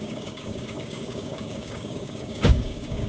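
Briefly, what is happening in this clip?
Water running or pouring steadily.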